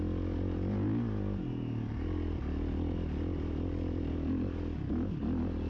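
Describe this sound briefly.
Motocross motorcycle engines revving, their pitch rising and falling again and again as the bikes accelerate and shift.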